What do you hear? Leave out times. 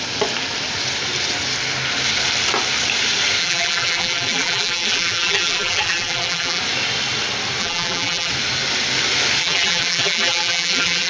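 Soaked, drained moong dal sizzling as it fries in hot oil with onions in a kadhai while a spatula stirs it, with a few short clicks of the spatula against the pan.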